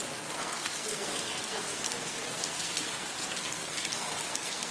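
Steady rain falling, an even hiss dense with small individual drop hits.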